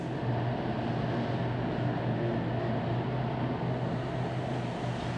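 Steady machine hum with a whooshing hiss, stepping up a little about half a second in.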